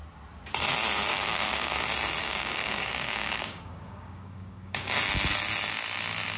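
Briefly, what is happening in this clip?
Electric arc welding.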